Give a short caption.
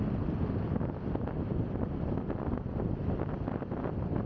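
Steady wind rush on the microphone of a moving motorcycle taxi, with its running engine and the surrounding road traffic beneath.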